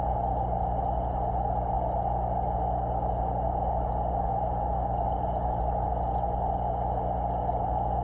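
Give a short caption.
Aquarium water-circulation equipment heard underwater inside the tank: a steady low hum under a constant rushing noise.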